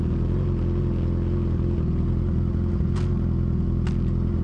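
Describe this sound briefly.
Suzuki GSX-S1000's inline-four engine idling steadily through a Firetong Willy Made aftermarket exhaust.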